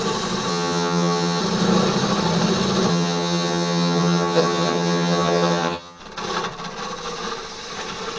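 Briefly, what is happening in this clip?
Wood lathe spinning a green Japanese ornamental cherry blank while a turning tool cuts the wet wood, a steady hum with a scraping hiss.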